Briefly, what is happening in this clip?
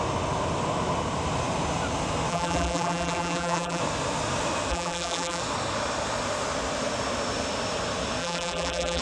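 An easyJet Airbus airliner's twin jet engines running at taxi power: a steady rush with a faint high whine that drifts slightly in pitch.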